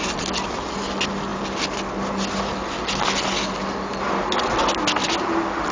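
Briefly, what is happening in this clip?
Pages of an old paper instruction booklet being handled and turned: scattered light rustles and small crisp ticks of paper.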